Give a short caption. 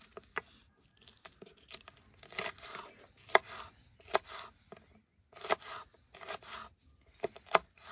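Kitchen knife slicing a sweet pepper into strips on a wooden cutting board.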